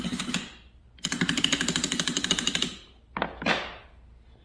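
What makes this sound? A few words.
hand tool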